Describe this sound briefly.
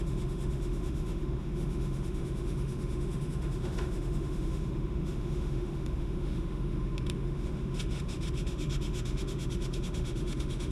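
Graphite pencil scratching on sketchbook paper in spells of quick back-and-forth shading strokes, over a steady low hum.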